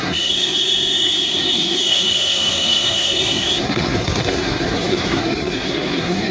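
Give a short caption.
Yamaha R15 V4's 155 cc single-cylinder engine running hard in fourth gear at around 100–115 km/h, its steady note under heavy wind rush.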